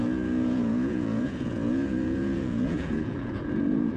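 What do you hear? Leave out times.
Dirt bike engine heard from on board, revving up and down in repeated throttle bursts as it picks its way over rock, with a steady high tone behind it.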